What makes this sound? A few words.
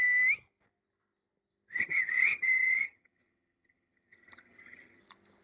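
parakeet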